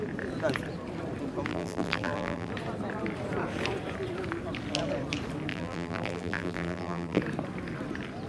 Saint denis de la reunion
Défilé 14 Juillet Terrain de pétanque Musique par intermittence-Voix joueurs-Spectateurs
24 July 2010